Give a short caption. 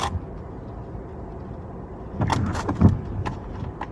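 A fast-food takeout bag being rummaged through.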